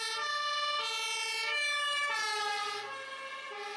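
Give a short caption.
Rising road noise of an approaching vehicle.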